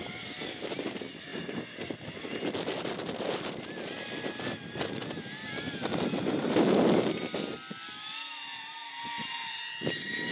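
Electric ducted fans of an FV-31 Cypher VTOL model jet whining in slow flight, several tones wavering up and down in pitch. Gusts of wind buffet the microphone, loudest at the start and about six and a half seconds in.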